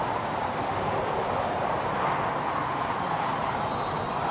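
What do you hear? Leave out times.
Freight train's tank cars and covered hoppers rolling past close by, a steady rumble and rattle of steel wheels on rail.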